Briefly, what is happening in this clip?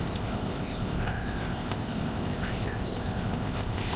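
Honeybees buzzing around an open hive, with bees flying past in short low hums.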